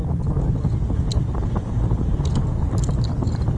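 Wind buffeting an action camera's microphone: a steady low rumble with faint scattered ticks.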